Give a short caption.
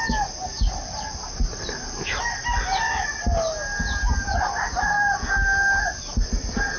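Roosters crowing faintly, several long drawn-out calls overlapping and falling away at their ends.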